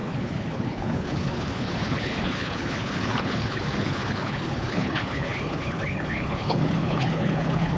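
A car driving slowly up and pulling in, its engine running under a steady rush of tyre and wind noise, with a couple of clicks near the end.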